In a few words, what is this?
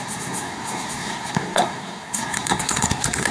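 clicks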